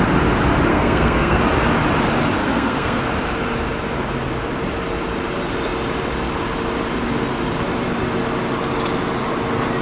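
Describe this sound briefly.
A train rolling slowly through a station.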